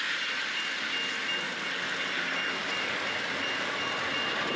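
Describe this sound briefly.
Double-deck Amtrak Superliner passenger cars roll past at low speed with steady wheel-on-rail rumble. A grade-crossing warning bell beeps rapidly and evenly throughout.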